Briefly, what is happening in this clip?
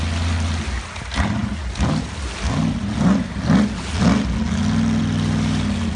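Supercharged big-block Chevrolet V8 in a jet boat idling steadily.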